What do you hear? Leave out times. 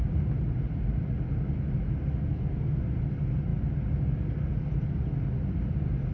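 Airliner cabin noise over the wing while taxiing: a steady low rumble from the jet engines.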